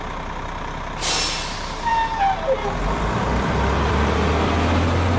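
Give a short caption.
Garbage truck dumping its load.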